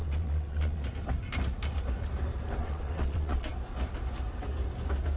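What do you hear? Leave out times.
Talyllyn Railway narrow-gauge carriage running along the track, heard from inside the carriage: a steady low rumble with irregular clatter and knocks from the wheels on the rails.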